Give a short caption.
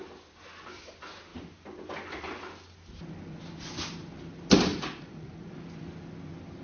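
Tulle fabric rustling in short bursts as it is handled and gathered at the waist of a dress form.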